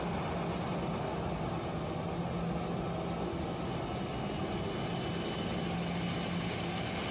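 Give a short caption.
Jet engines of an Airbus A320-family airliner running as it taxis and turns on the runway.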